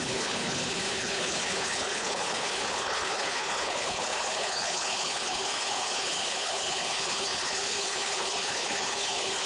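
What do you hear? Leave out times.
Electric freight train passing close by, led by SNCF BB26000 and BB27000 locomotives, with its wagons rolling past on the rails.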